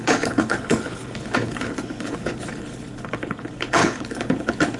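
Metal tweezers clicking and scraping against cardboard inside an advent calendar compartment, a string of small taps with a louder knock about four seconds in, as a tightly packed perfume sample is worked loose.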